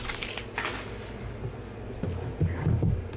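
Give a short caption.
Hands handling a trading-card box and a plastic card holder on a table: scattered clicks and knocks as things are set down and picked up.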